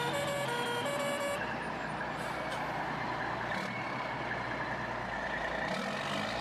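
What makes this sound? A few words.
truck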